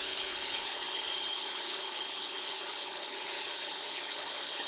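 Portland 1750 electric pressure washer running steadily under load, a motor-and-pump hum with the hiss of its stock foam gun spraying soapy foam.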